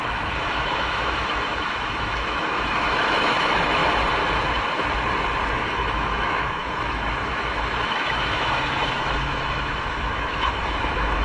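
Steady wind noise on the microphone with a low rumble underneath, even throughout and with no distinct events.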